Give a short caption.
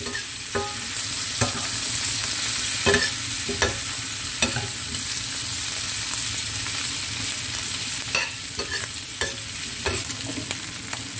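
Bell peppers and egg sizzling in a hot stainless-steel frying pan, stirred with a metal spoon that clicks and scrapes against the pan every so often.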